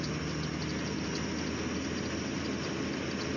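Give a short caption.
Truck engine running as the truck drives off.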